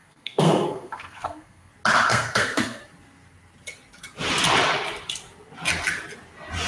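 Eggs cracked against the rim of a mixing bowl and broken into it: a few sharp cracks a second or two apart, with softer shell-handling sounds after them.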